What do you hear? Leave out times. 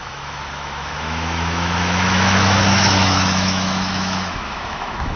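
1969 Pontiac Firebird's 230 cubic inch overhead-cam inline six driving past at a steady, even engine note.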